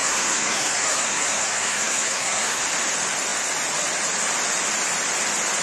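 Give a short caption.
Heavy rain pouring down steadily onto grass and pond water, a constant even hiss with no let-up.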